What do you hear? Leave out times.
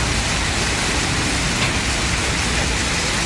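Steady rushing hiss of water jets spraying up from a ground-level fountain.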